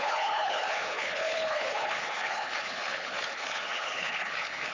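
Audience applauding, with a few voices calling out in the first two seconds.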